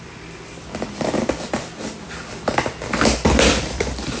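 Packing tape being cut and pulled off a cardboard shipping box, with the cardboard handled: a few short scrapes about a second in, then louder tearing and crinkling around three seconds in.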